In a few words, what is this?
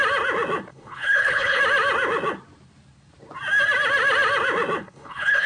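horse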